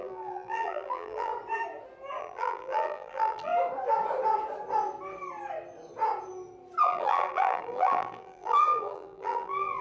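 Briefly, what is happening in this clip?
Many shelter dogs howling, barking and yelping together in overlapping voices.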